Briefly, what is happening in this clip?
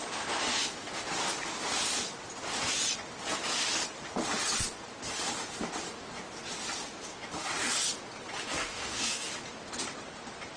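Cardboard shipping box being worked open by hand: irregular scratching and rustling of cardboard and packing tape.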